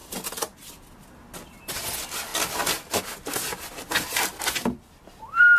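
Foam packing insert scraping and rubbing against a cardboard box as it is forced out, in rough bursts. It ends with a loud squeak that rises and then falls in pitch.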